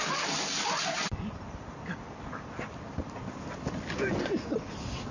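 A dog jumping at a door's mail slot, clattering the metal flap and scrabbling at the door in a dense, loud rattle for about two seconds. The rattle then stops abruptly. A quieter stretch follows, with a few short pitched cries about four seconds in.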